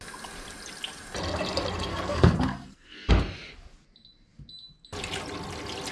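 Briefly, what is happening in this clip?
Kitchen tap running into a sink.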